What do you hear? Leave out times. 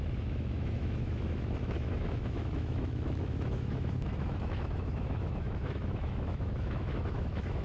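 Motorcycle engine running steadily at highway cruising speed, a constant low drone, with wind rushing over the microphone.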